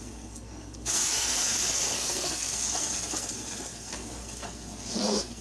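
Cheese sandwich sizzling in a hot frying pan: a loud hiss starts suddenly about a second in and slowly fades, with a short louder burst near the end.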